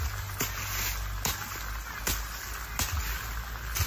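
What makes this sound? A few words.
chopping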